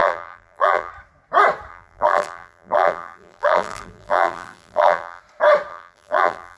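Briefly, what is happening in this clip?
German Shepherd Dog barking steadily at a helper in the blind: the hold-and-bark of the IGP protection phase.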